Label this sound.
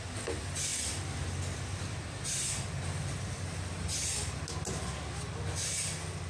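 sawmill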